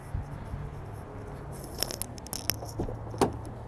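Keys jangling and the driver's door of a 2011 Nissan Frontier pickup being unlatched and swung open, a run of sharp clicks and rattles in the second half.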